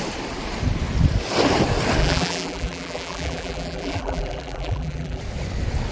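Wind buffeting the microphone over choppy sea water, a steady rushing rumble with louder surges about one and a half seconds in and again near the end.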